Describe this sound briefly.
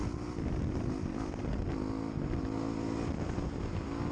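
Honda dirt bike engine heard close up from on board, revving up and falling back again and again as the rider shifts through the gears.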